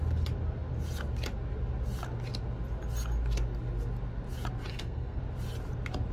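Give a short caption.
A stack of Magic.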